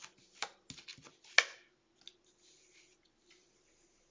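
Lenormand cards handled and turned over on a cloth-covered table: a few short slaps and swishes of card, the sharpest about one and a half seconds in, then a faint brushing. A steady low hum runs underneath.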